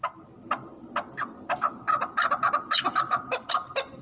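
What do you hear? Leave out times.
Chukar partridge calling.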